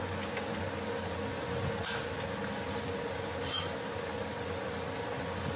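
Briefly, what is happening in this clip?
Steady mechanical hum with a low rumble, under a few short, sharp clicks from the pot and utensils as vegetables are pressed in and stirred with a wooden spatula.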